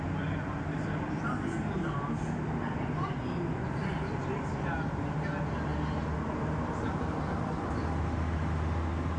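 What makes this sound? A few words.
metro train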